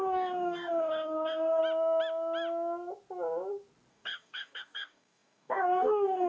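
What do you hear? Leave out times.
A husky howling and "talking".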